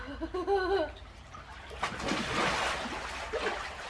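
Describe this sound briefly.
Water splashing and sloshing in an inflatable paddling pool as a child climbs in and swims through it, in uneven surges.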